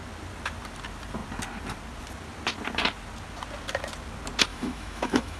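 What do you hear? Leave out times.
Irregular sharp plastic clicks and taps from a toy RC helicopter's plastic transmitter being handled, as its battery compartment is worked and its back cover is fitted.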